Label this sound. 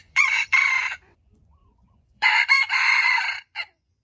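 junglefowl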